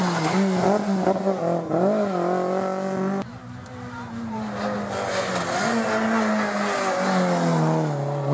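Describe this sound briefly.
Rally car engines revving hard, the pitch swinging up and down with throttle and gear changes.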